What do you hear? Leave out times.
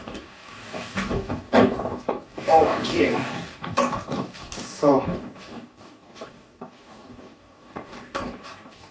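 Knocks and scrapes of a wooden flat-pack shelving frame being handled and tipped over onto its side, several short sharp knocks in between.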